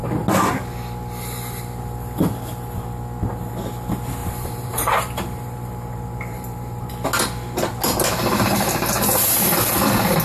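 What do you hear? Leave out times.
A knife knocking and scraping on a tabletop as a ball of pasta dough is cut into pieces, with scattered knocks and handling sounds over a steady low hum.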